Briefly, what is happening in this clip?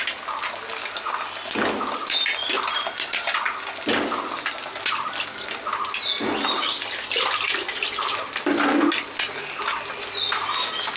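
Egg sizzling and crackling as it fries in hot ghee in a nonstick pan.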